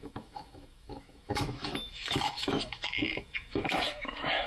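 Irregular clicks, knocks and scrapes of a rusty metal clutch master cylinder and its hardware being handled and worked, as its piston is tested for movement. The piston is seized in its rusted bore.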